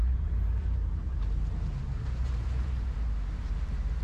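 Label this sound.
vehicle engine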